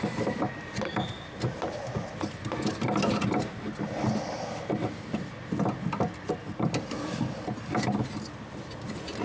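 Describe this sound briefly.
Irregular clicks, taps and knocks of hands and tools handling diesel filter parts in an engine bay.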